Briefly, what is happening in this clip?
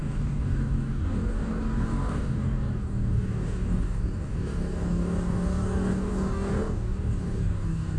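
Yamaha MT-07's parallel-twin engine under way, heard from the rider's seat. The revs climb in long rising sweeps and fall away again and again.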